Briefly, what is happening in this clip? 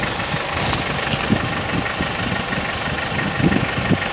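Toyota Land Cruiser LJ73's four-cylinder diesel engine idling steadily, with scattered light clicks and thumps over it.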